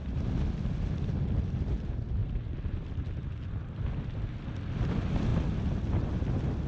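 Wind buffeting the microphone of a camera carried by a skier moving through powder snow: a loud, gusty low rumble with a fainter hiss above it, easing a little midway and swelling again later.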